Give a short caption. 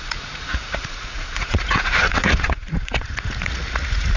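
Gusting storm wind buffeting the microphone, with heavy rain falling and many sharp raindrop clicks on the camera.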